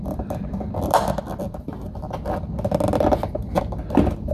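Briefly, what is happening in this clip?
Scattered small metal clicks, clinks and scrapes of a fuel pump mounting clamp and bolt being fitted by hand under the car.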